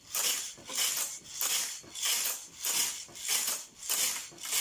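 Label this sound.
knitting machine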